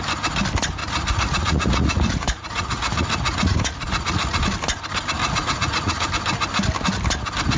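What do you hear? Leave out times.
1925 Cooper single-cylinder stationary engine running.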